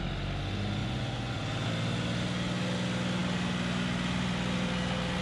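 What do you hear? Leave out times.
John Deere 5065E tractor's diesel engine running steadily as it pulls a disc harrow through soil.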